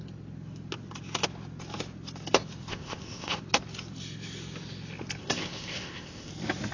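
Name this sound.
spoon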